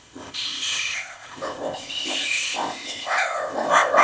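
Several house cats meowing over one another, begging for food. Two long, high meows come first, then a run of shorter, harsher calls near the end.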